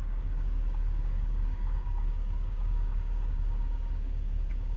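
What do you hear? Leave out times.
Lockheed U-2 spy plane's jet engine heard from afar as a steady low rumble.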